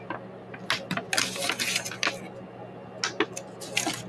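Folded paper crackling and rustling as a glued origami squash book is pulled open and worked in the hands, with a few short, sharp crackles of the creases about a second in and again past the middle.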